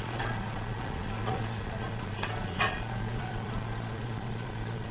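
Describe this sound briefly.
Potato fries sizzling in hot oil in a stainless steel saucepan while a perforated metal skimmer scrapes and clinks against the pan as it lifts them out.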